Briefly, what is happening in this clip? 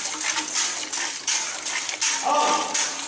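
Milk squirting from a cow's teats into a metal bucket during hand milking: a quick steady rhythm of hissing spurts landing in the milk already in the pail.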